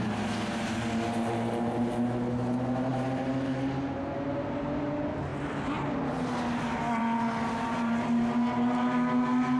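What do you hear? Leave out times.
Sports car engine running hard on a race circuit.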